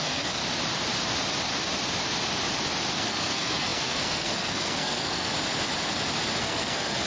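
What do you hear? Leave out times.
River water rushing steadily over a low weir, the continuous loud noise of white water tumbling down the barrier.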